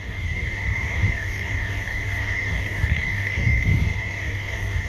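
A steady, unbroken high-pitched night chorus of calling insects or frogs, with irregular low rumbling underneath.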